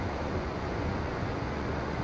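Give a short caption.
Steady rushing of a river's flowing water, an even, unbroken noise.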